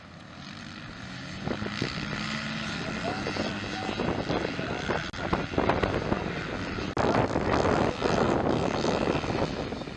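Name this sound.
dirt bike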